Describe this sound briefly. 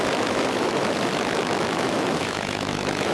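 RC model airplane in flight: a steady rush of propeller and airflow noise.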